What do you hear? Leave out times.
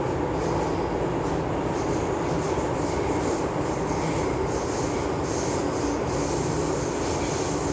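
MTR M-Train electric multiple unit running, heard from inside the car: a steady rumble of wheels on rail and running gear.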